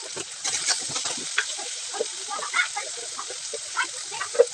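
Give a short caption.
Sliced onions and chopped tomatoes frying in oil in a kadai, sizzling steadily while a steel spoon stirs them, clicking and scraping against the pan.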